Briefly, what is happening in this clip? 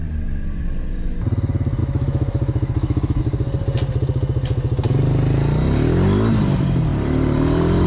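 Motorcycle engines running and revving in three short stretches, the pitch sometimes held steady and sometimes rising and falling.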